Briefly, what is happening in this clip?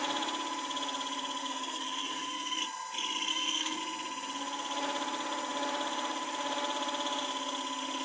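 DIY micro lathe made from a CNC rotational axis spinning a brass rod, its drive giving a steady whine, while a cutter tool cuts the brass.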